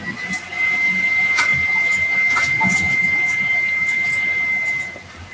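A faint, steady high-pitched tone that rises slightly at first, holds, and fades out about four and a half seconds in, with a few soft clicks.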